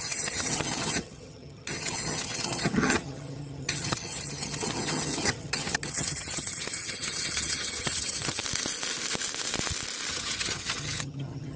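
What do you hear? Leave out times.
Stick (shielded metal arc) welding: the electrode's arc crackles steadily as a bead is laid along a steel joint.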